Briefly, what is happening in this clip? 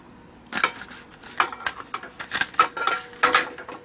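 HALDER soft-faced hammers rattling and knocking against a sheet-metal display rack as they are handled: irregular clusters of clicks and clacks.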